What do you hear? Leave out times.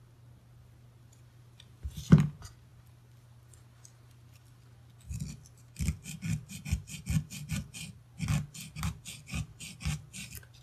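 Hands working a Ruger 10/22 bolt and its small parts.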